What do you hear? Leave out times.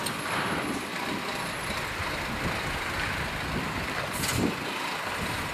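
Scania truck on the move: continuous engine and road noise that swells a few times, with several sharp clicks.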